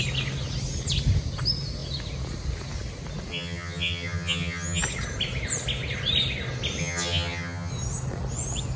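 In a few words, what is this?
insects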